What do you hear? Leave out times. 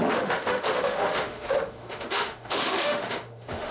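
Inflated latex balloons being handled and tied off: an irregular run of rubbing, squeaks and knocks of rubber against hands and a cloth-covered tabletop.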